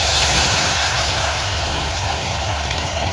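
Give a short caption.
Baby corn in maida and cornstarch batter deep-frying in hot oil: a steady sizzle that swells louder several times.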